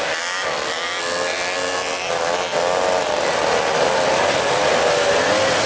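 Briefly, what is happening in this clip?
Several small youth racing snowmobiles running together, their engines buzzing and revving up and down, the pitches overlapping and wavering as the sleds pass.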